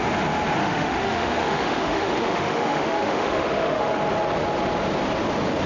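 WAP-4 electric locomotive passing close by on the track, followed by its first passenger coaches: a loud, steady rush of wheels on rail with a steady high whine running through it.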